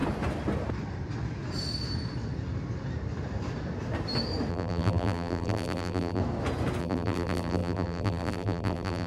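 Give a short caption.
Freight train wagons rolling past, their wheels clacking over the rail joints in a steady run, with a few brief high wheel squeals.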